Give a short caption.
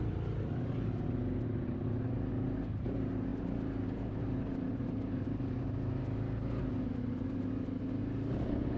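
Dirt bike engine running steadily as the bike is ridden along a trail.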